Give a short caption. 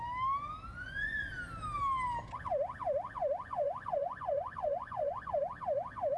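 Police car siren.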